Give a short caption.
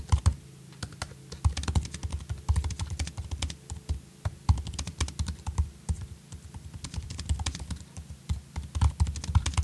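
Typing on the scissor-switch keyboard of a 2025 MacBook Air M4: a steady run of quick, light key clicks.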